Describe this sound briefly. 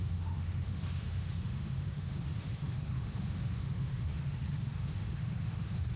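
Outdoor ambience.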